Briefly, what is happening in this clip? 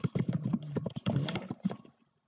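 Typing on a computer keyboard.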